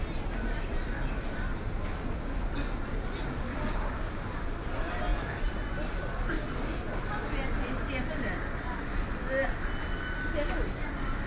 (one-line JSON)
{"title": "Taipei, Taiwan - Return home", "date": "2014-01-30 18:34:00", "description": "Traditional New Year, A lot of people ready to go home, Taipei Main Station, MRT station entrances, Messages broadcast station, Zoom H4n+ Soundman OKM II", "latitude": "25.05", "longitude": "121.52", "altitude": "29", "timezone": "Asia/Taipei"}